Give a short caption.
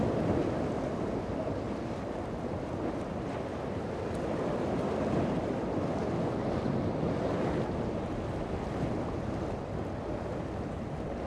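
Waves and surf churning with wind buffeting the microphone.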